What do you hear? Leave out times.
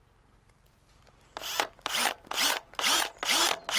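Power drill boring a hole through the car's sheet-metal roof.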